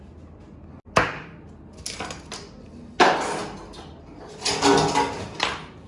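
Food-prep handling noise on a plastic cutting board: four short bursts of knocks and rustling as blanched leafy greens are laid out and moved.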